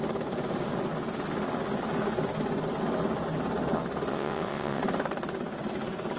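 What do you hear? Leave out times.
Sikorsky UH-60 Black Hawk helicopter hovering with a slung load, its rotor and twin turboshaft engines running steadily and loudly.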